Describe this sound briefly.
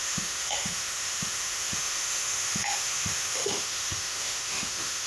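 Tomato masala gravy sizzling in a metal kadhai on a low flame, a steady hiss.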